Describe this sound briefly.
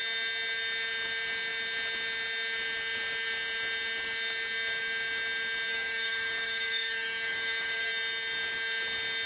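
Steady machine whine: several constant pitched tones over a faint hiss, unchanging throughout.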